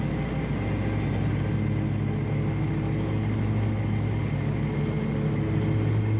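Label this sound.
lawn mower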